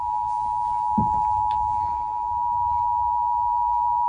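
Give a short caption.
Emergency Alert System attention signal.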